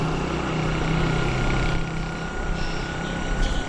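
Outdoor ambience with the steady rumble of a motor vehicle running nearby. Its low engine hum fades about halfway through, under a faint steady high-pitched tone.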